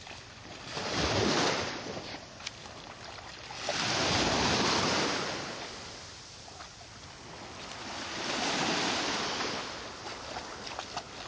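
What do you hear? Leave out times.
Small waves washing onto a sandy beach in shallow water.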